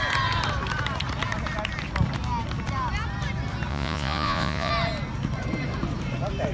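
Scattered, distant voices of children and adults calling and chatting across an open football pitch, over a steady low rumble. A single short knock about two and a half seconds in.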